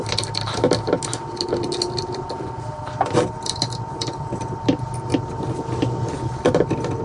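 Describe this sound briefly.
Hex key clicking and ticking irregularly in the screw heads as a vertical grip's M-LOK rail mount is tightened down.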